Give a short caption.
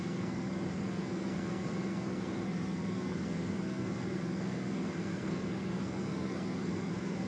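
Cessna P210 Centurion's engine and propeller running steadily in flight, heard inside the cabin as a constant low hum with several steady tones.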